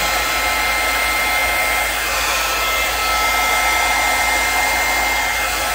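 Small hair dryer fitted with a narrow tube nozzle, running steadily while blowing poured acrylic paint across a canvas: an even airy rush with a faint high whine.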